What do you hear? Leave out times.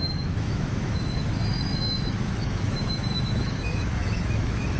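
Road traffic driving through floodwater: engines rumbling under a steady hiss of tyres and wash through standing water.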